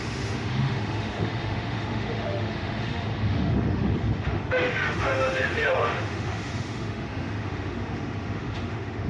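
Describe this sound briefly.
Steady drone of a ship's engine mixed with wind on the microphone and sea noise.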